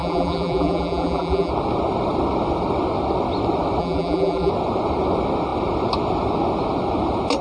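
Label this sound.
campfire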